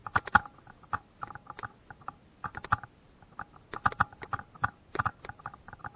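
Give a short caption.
Footsteps on a boardwalk of loose wooden planks: irregular clusters of knocks and clatter, with a slight ring, as the boards shift underfoot.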